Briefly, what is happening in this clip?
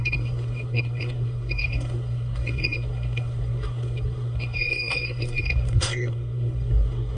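Epson WorkForce WF-7840 inkjet printer printing a sheet: a high motor whine in repeated short passes, a few sharp clicks, all over a steady low hum.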